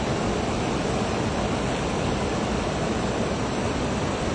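Steady rushing of shallow river water flowing around a wader as he gathers in a cast net, an even noise with no distinct splashes.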